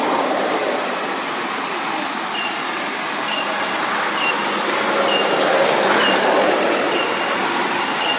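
Steady outdoor rushing noise, like distant traffic, that swells about five and a half seconds in, with a short high chirp repeating about once a second through the middle.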